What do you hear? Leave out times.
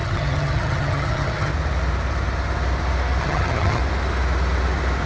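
M18 Hellcat tank destroyer's nine-cylinder radial engine running as the tank is driven.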